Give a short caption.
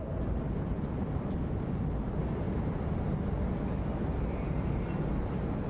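Loud, steady rushing noise, heaviest in the low end.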